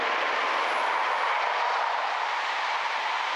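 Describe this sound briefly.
Train running on the line through the station.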